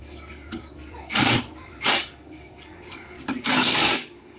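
Cordless impact wrench working a car wheel's lug nuts, firing in three bursts: two short ones about half a second apart, then a longer one near the end.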